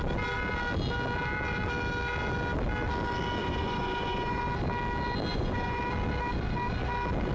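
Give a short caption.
Car horns honking in celebration.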